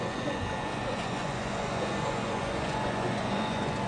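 Steady background noise of an outdoor street crowd, with a faint low hum running through it and no single distinct event.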